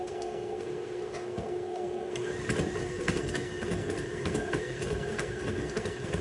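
KitchenAid stand mixer running steadily, its motor humming as it beats a stiff chocolate cookie dough. From about two and a half seconds in, irregular ticks and knocks from the beater working the dough in the metal bowl join the hum. The motor cuts off right at the end.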